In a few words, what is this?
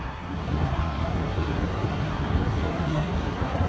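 bus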